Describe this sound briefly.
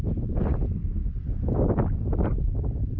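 Wind buffeting the camera microphone in uneven gusts: a loud, continuous low rumble.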